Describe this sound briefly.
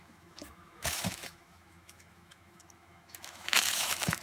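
Bubble wrap and foam packing peanuts rustling and crinkling in a cardboard box as wrapped spray cans are lifted and handled, in several bursts with sharp crackles.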